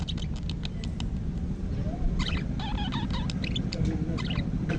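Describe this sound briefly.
Budgerigars chattering: quick, short, high chirps and squeaks in scattered clusters, over a low steady hum.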